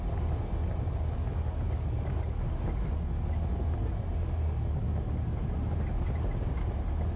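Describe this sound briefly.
Twin-cylinder engine of a 2017 Polaris RZR 900 Trail side-by-side running at a steady pace while driving a dirt trail, heard from inside the cab as a steady low drone mixed with trail noise.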